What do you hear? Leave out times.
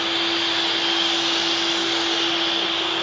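Airbus A321neo XLR's twin turbofan engines running as the airliner rolls slowly along the runway.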